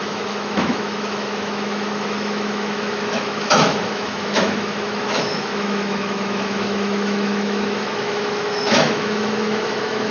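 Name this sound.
garbage truck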